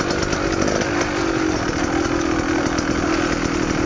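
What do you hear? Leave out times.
Dirt bike engine running steadily while the bike rides a rough forest trail, with short clicks and rattles from the bike over the ground.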